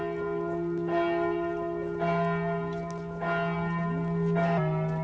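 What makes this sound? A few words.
church bell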